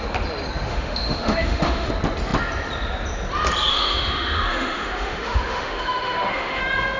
SIbeliova Praha, Česká republika - Floorball Match
321 teams from 14 countries take part in the 10th International Youth Floorball Tournament, the Prague Games 2013. The youth match at the Tatran Sport Center in Stresovice.